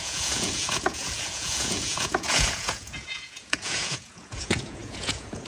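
Aluminium foil crinkling and rustling as a large foil-wrapped beef leg is hauled up out of an underground tandoor pit on a metal hook, with a few sharp clicks and knocks along the way.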